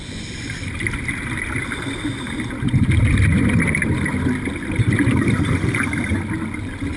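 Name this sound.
scuba bubbles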